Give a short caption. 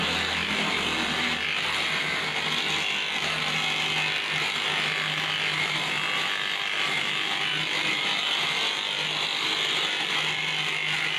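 Cordless electric dog clipper buzzing steadily as it shears through a long-haired dog's coat.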